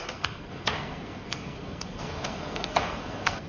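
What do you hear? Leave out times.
Putty spatula scraping and clicking against a small metal anvil as metal putty is spread on it.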